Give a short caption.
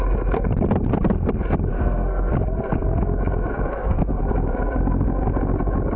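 Loud, steady rumble of riding a bicycle with the camera mounted on it: wind on the microphone and tyre and road noise with a hum underneath, and frequent clicks and rattles as it rolls over bumps and sidewalk joints.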